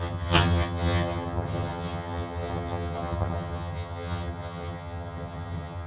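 Handling noises: a sharp tap or click about half a second in and a softer one just after, then light rubbing and rustling, over a steady low hum.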